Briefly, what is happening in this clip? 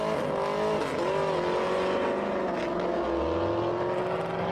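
Muscle-car engines at full throttle in a street race, a Dodge Challenger among them. The engine pitch climbs, holds high with a wavering note.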